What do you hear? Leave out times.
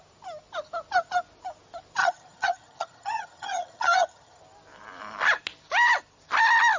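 A small dog yapping: a rapid run of short, high barks.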